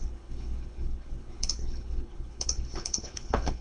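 Computer mouse and keyboard clicks: several short, sharp clicks spaced irregularly, bunched more closely in the second half, over a faint steady low hum.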